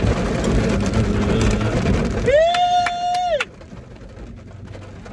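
Steady road noise inside a moving car's cabin, then one high held note about a second long, rising into it and falling away at the end. After the note the cabin goes much quieter, leaving only a low hum.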